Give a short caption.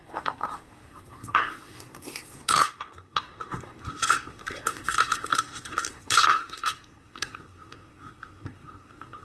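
Metal lock parts and tools handled on a wooden pinning tray: a brass lock cylinder, its key and tweezers giving an irregular run of clicks, taps and light metallic clatters.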